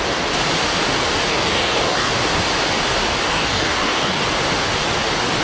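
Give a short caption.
A rocky mountain river rushing steadily, white water pouring and splashing over boulders.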